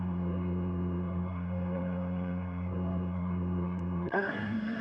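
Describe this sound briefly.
Car engine cruising at an even, steady pitch, heard from inside the BMW M3's cabin.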